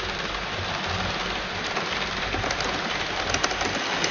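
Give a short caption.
HO-scale model trains rolling across a model truss bridge: a fast, dense clatter of small metal wheels over the track.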